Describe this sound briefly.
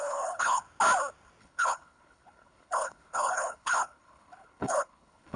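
Hunting beagles baying in the brush.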